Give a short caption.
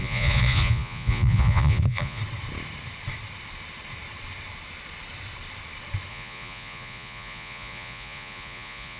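Shallow, fast rocky river rushing steadily over stones.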